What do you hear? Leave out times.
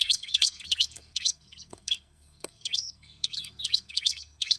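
Bar-winged prinia (ciblek) singing hard.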